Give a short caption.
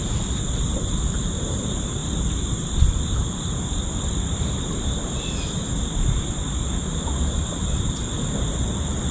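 Steady high insect chorus, like crickets, running without pause over an uneven low rumble.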